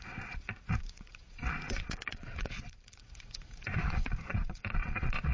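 Skis running over snow: a continuous rough hiss and rumble with frequent short knocks. It eases off about two seconds in, then picks up again louder.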